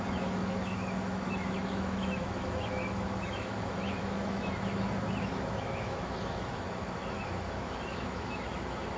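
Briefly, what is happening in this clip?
Outdoor ambience of small birds chirping in quick short calls over a steady hiss.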